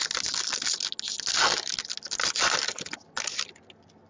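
Foil wrapper of a baseball trading-card pack crinkling loudly as it is torn open by hand, stopping about three and a half seconds in.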